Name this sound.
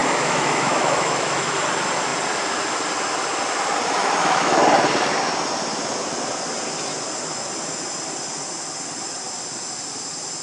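engine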